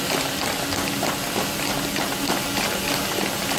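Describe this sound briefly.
A few people clapping.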